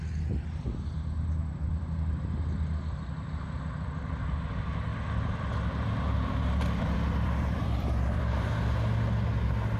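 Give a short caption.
Classic cars and pickup trucks driving past, their engines giving a low, steady rumble.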